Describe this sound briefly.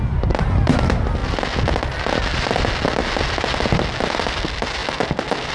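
Aerial fireworks display.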